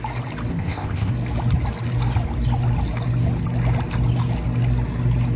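Pool water trickling and lapping, over a steady low machine hum.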